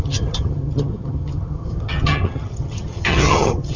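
Climbing a metal wall ladder with a handheld camera: light clicks and scuffs of hands on the steel rungs over a steady low rumble of handling noise, with a longer rush of noise near the end.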